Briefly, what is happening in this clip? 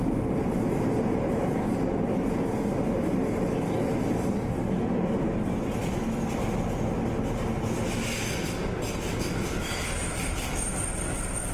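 Sendai Subway Tozai Line linear-motor train running, heard from inside its rear cab: a steady rumble of wheels and running gear.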